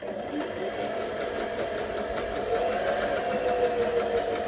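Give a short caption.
Usha Janome Marvela electric sewing machine stitching fabric.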